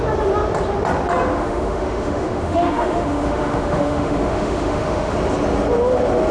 street ambience, tram 28 and cars waiting for passage, worker renovats a room, people walking by